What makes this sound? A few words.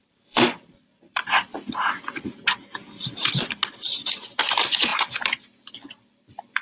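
plastic case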